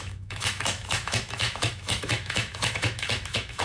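Tarot cards being shuffled by hand to draw a clarifier card: a rapid, uneven run of sharp card clicks, several a second.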